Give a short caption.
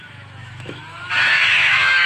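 Homemade table circular saw ripping jackfruit wood: the blade's pitch wavers and dips under load during each of five cuts, and the motor hums between them. A few sharp knocks fall in the gaps.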